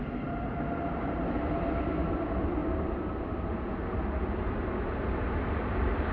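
Airbus A320-family airliner's jet engines roaring steadily during the landing rollout just after touchdown, with a whine that fades out about halfway through.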